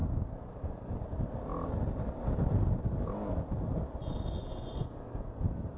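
Small naked sport motorcycle being ridden on the road: the engine running under a low, uneven road-and-wind rumble, with little exhaust note. A brief high-pitched tone sounds a little past three and a half seconds in.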